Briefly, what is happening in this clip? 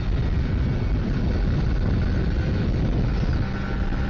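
Heavy wind rushing over the microphone of a motorcycle cruising at speed, with the bike's engine running steadily underneath.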